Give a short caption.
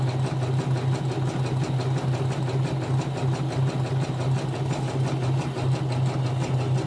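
Elnoss portable embroidery machine stitching a design: a fast, even run of needle strokes over a steady low hum.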